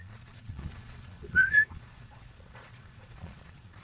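A short, loud, rising whistle about one and a half seconds in, close to the microphone, over a steady low rumble.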